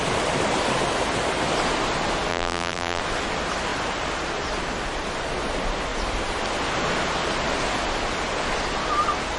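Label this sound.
ocean waves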